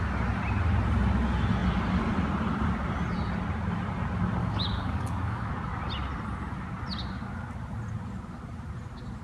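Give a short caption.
Outdoor ambience: a low rumble of road traffic.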